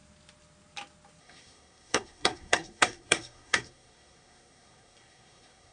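A new rubber impeller being knocked into a marine diesel's raw-water pump housing: a single knock, then six sharp knocks at about three a second, and one faint knock near the end.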